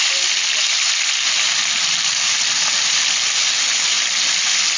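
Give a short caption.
Pork ribs dropped into hot oil in a wok, setting off a loud, steady deep-frying sizzle.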